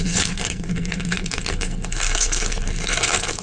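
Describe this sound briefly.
Foil trading-card pack crinkling and tearing as it is opened by hand.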